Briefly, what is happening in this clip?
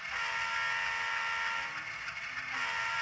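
Horn of a sound-equipped Bowser model GE U25B diesel locomotive playing through its onboard speaker. There are two blasts.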